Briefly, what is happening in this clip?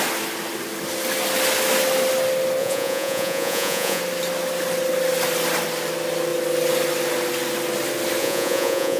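Aeolian wind harp's strings sounding held, droning tones as the wind blows across them.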